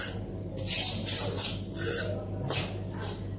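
Metal spoon stirring powdery roasted gram flour and ghee in a stainless steel bowl: repeated scraping strokes against the bowl, about two a second, over a faint steady hum.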